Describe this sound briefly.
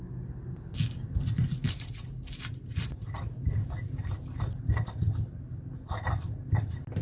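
Shallots and garlic cloves dropping and clicking onto a stone mortar over a steady low hum.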